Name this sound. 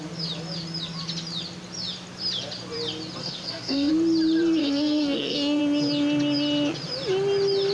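rooster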